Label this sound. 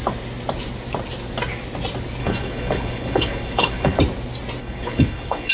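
wooden spoon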